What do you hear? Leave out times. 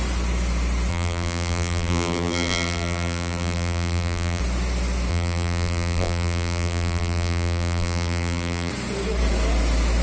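KAMAZ diesel truck engine running steadily to power its hydraulic scrap-handling crane.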